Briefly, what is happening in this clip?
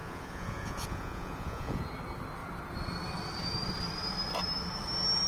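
Helicopter turbine engine spooling up during start-up.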